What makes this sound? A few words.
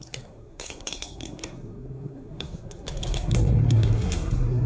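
candy wrapper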